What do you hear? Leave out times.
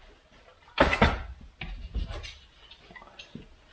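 Chainsaw parts being handled on a workbench.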